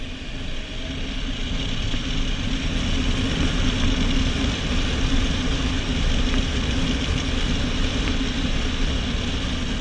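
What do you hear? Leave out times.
Motorcycle engine running at a steady cruise, with heavy wind and road noise from riding at speed.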